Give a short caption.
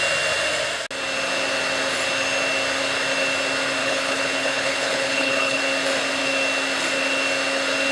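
Electric hand mixer running with its wire beaters whisking frothy egg whites in a glass bowl.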